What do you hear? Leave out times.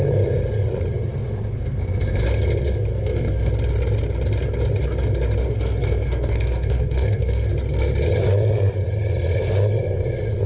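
Exhaust of a cammed Chevrolet Camaro SS V8 through an MBRP exhaust, heard close to the tailpipes while driving. The engine note swells and eases a few times with the throttle.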